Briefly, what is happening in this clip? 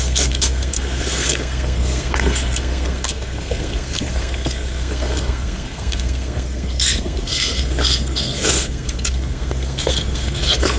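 Eating sounds: many short clicks and light clinks of hands picking cooked fish from plates and a wok.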